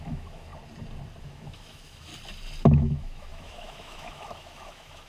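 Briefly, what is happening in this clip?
Fast, silty floodwater rushing and splashing around a canoe as it is poled downstream through riffles, in uneven swells with a low rumble.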